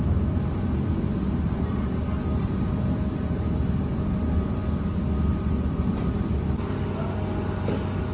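Bakery machinery running steadily: a continuous low mechanical rumble and hum.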